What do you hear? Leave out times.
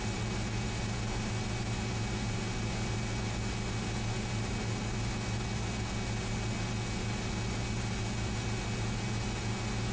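Steady, unchanging hiss with a strong low hum and a few thin high steady tones: electrical noise picked up by the recording's microphone input.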